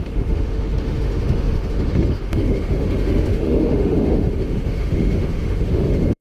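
Old truck driving on a rough dirt track, heard from its open back: a loud, steady low rumble of engine and road noise that cuts off suddenly near the end.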